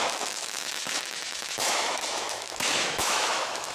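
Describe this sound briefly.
Brothers "Blonde Joke" 36-shot 500-gram fireworks cake firing in sequence.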